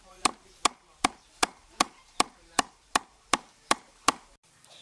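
Steel meat cleaver chopping raw pork on a thick wooden chopping board: an even rhythm of about two and a half sharp chops a second, stopping suddenly near the end.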